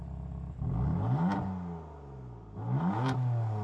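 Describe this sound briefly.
BMW M4 Convertible's 3-litre twin-turbo inline-six heard at its quad tailpipes: idling.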